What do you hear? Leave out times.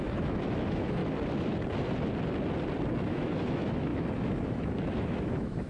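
Steady wind buffeting the microphone on a car ferry's open deck, over the ferry's engines running as it approaches its berth.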